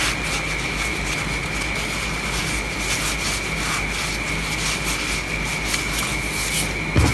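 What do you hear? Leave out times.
Soft rustling and rubbing of a necktie's fabric as hands fold it and pull it through the knot.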